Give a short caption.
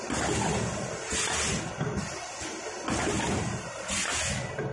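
Paper clamshell-box forming machine running through its cycle.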